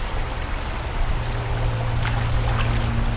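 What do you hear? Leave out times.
Steady rush of flowing river water, the river running high after heavy rain.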